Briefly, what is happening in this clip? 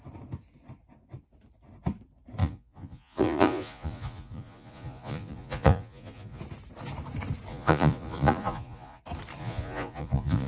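Cardboard packaging being torn open and handled by hand: irregular rustling with scattered knocks and clicks.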